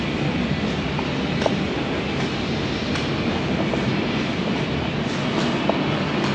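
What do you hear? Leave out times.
Steady low rumble of indoor room noise.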